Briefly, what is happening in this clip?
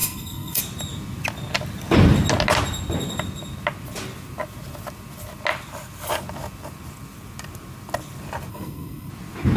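Small metal ball bearings from skate wheels clicking as they are set down on a magnet and handled, a few sharp clicks among fainter ticks, with two stretches of rustling handling noise.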